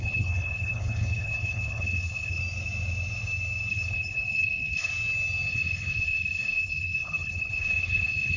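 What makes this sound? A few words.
diesel locomotive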